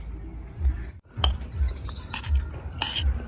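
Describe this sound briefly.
Eating sounds close to the microphone: chewing of rice and pickled egg, with a few short light clinks and scrapes of a metal spoon on a ceramic plate.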